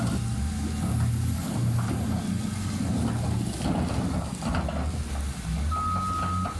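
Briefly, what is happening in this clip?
Caterpillar wheel loader's diesel engine running under working load.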